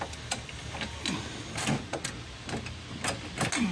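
Metal clinks and knocks as a bolt, washer and steel back-seat frame are handled and fitted together, with a sharper knock about two seconds in.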